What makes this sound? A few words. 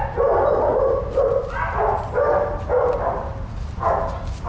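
dog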